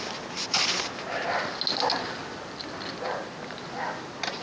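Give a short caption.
Irregular light clicks, scuffs and rustling from shoes shifting on a concrete floor and the camera being handled; no engine is running.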